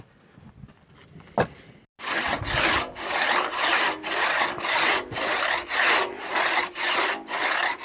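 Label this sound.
crosscut saw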